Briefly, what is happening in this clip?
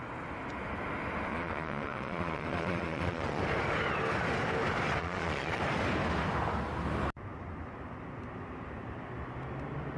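Passenger trains approaching and running through a station: three separate passes, each building from a distant rumble to loud wheel-and-rail noise, with two abrupt cuts between them. In the last pass, a train of stainless-steel coaches rolls by close at speed.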